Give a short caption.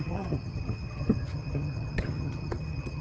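Players' voices calling out in short bursts on an outdoor cricket practice ground, over a steady high-pitched whine.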